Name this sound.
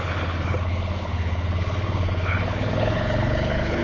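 motorcycle engine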